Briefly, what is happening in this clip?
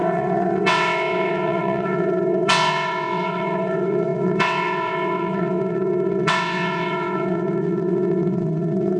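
A five-bell church tower peal, the bells struck over and over in an irregular, overlapping rhythm.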